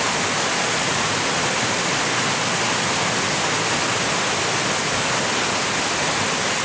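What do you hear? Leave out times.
Steady, unbroken rush of water, an even hiss with no distinct drops or splashes.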